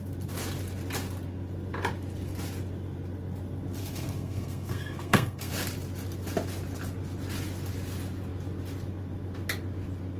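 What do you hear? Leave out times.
Rustling and scattered light knocks and clicks of things being handled.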